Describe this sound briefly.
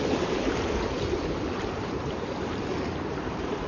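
Rushing river water, steady and loud, swelling and easing a few times, with wind buffeting the microphone.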